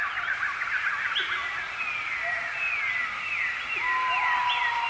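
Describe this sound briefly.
A chorus of birds calling and singing at once: many short chirps and whistles.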